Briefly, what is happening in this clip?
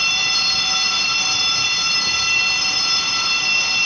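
Steady high-pitched whine with several overtones over a constant hiss, the running noise of a subway train heard from inside a car.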